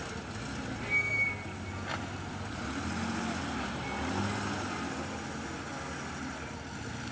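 Motor vehicle engine running in traffic, its pitch shifting slightly, with a brief high tone about a second in and a short click about two seconds in.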